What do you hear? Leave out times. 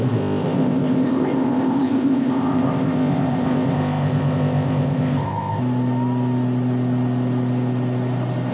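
Steady drone of the Beech Duke's twin piston engines and propellers heard inside the cockpit in cruise.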